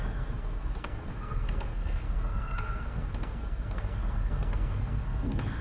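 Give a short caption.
Computer mouse clicks coming one after another at an irregular pace, over a steady low background hum.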